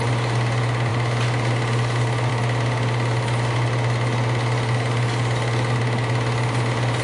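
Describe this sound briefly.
Film projector running during an 8mm film transfer: a steady mechanical whir from the motor and film transport.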